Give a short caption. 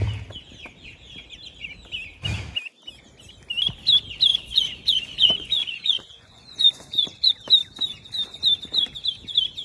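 Young chicken chick peeping.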